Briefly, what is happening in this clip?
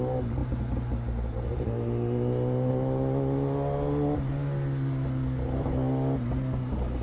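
Kawasaki ZX-10R's inline-four engine heard from the rider's seat while riding.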